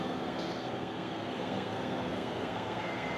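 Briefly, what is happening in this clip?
RC model construction trucks running with their diesel-engine sound modules, a steady mechanical rumble.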